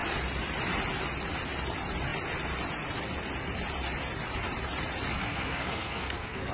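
Steady rushing hiss of heavy rain and flowing floodwater, with no tones or single strikes.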